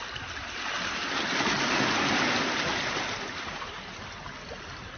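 Sea wave surging against the jetty rocks, swelling to a rushing peak about two seconds in and then washing back.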